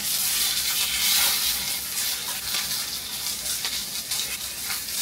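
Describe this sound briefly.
Takoyaki sizzling in an electric takoyaki pan as the balls are turned with metal picks: a steady frying hiss with a few faint ticks.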